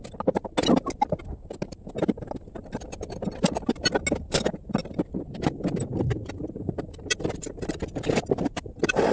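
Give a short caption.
Clinks, taps and knocks of wrenches and metal parts as a mower deck's gearbox is unbolted.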